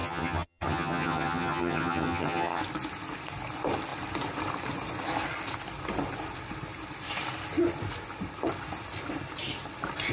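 Wooden spatula stirring chicken pieces through hot, simmering gravy in a metal kadhai: wet sloshing and squelching, with a few light knocks of the spatula against the pan.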